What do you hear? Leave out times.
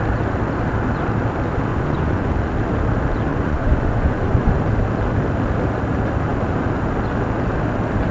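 City street traffic heard through a small spy camera's built-in microphone: a steady rush of passing vehicles.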